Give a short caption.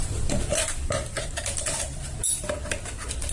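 Hammer knocking small nails into a plywood speaker box.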